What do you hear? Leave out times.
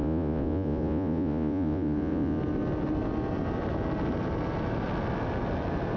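Green Kawasaki sport motorcycle's engine running at high highway speed under heavy wind rush on the microphone.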